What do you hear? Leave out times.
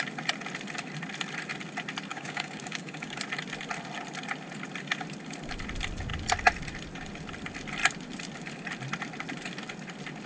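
Underwater crackling picked up by a GoPro in its waterproof housing: a dense, irregular patter of small sharp clicks.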